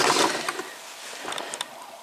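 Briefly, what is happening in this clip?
Footsteps crunching through snow and brushing through dry twigs and branches.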